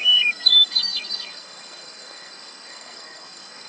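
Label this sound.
bird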